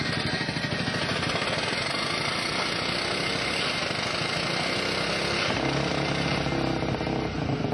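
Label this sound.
motorcycle engine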